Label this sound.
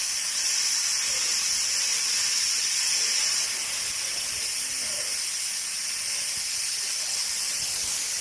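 cutting torch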